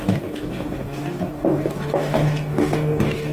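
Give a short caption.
A spoon stirring thick cake batter in a stainless steel mixing bowl, scraping and knocking against the side of the bowl at uneven intervals, each knock ringing briefly.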